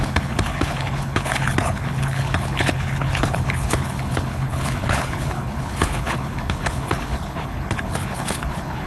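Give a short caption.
A long run of punches landing on a body.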